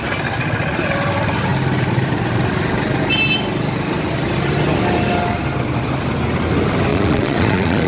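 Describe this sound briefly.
Busy street traffic: motorcycle and auto-rickshaw engines running and passing close by, over a steady urban din.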